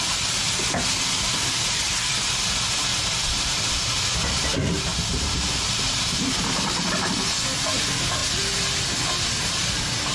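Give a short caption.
Steady sizzling hiss of two frying pans over high heat, one of edamame and one of mackerel simmering in miso broth, as their liquid boils off.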